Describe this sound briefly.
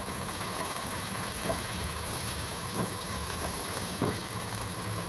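Chopped onions sizzling in hot oil in a deep black pot while a spatula stirs them, with a few light scrapes of the spatula against the pot.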